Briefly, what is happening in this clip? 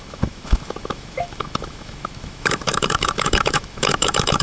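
Wrench working the nut on a toilet tank bolt.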